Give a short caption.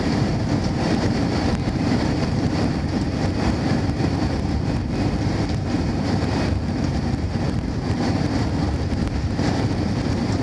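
Airliner cabin noise from the jet engines and airflow: a steady rush.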